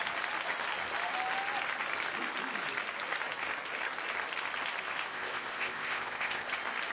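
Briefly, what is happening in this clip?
Audience applauding steadily.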